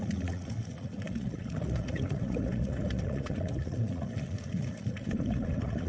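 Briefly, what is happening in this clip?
Underwater sound of a scuba diver breathing through a regulator: a low rush of exhaled bubbles that swells and fades with each breath, muffled through the camera's underwater housing.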